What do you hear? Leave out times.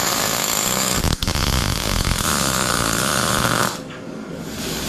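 MIG welding.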